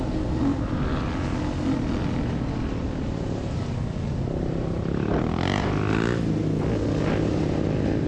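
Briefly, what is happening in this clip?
Sport ATV (quad) engine running under throttle as it is ridden, its revs rising and falling, with a steady low rumble of road and wind noise underneath.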